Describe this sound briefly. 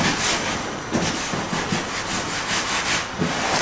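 Hands rolling pieces of homemade fusilli dough into thin sticks on a wooden pastry board: repeated soft rubbing strokes of palms and dough against the wood.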